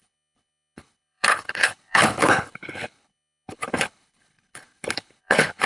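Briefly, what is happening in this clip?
Hands handling a phone's cardboard retail box, its white inner tray and paper leaflets: a string of short scrapes, taps and rustles with silent gaps between them.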